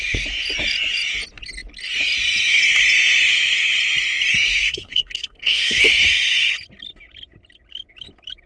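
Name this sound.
barn owl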